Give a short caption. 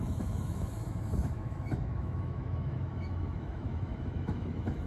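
MBTA commuter train coaches rolling past close by as the diesel-hauled train departs.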